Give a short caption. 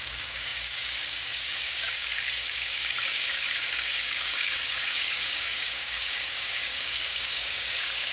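Floured fish pieces frying in hot oil in a wok-shaped pan.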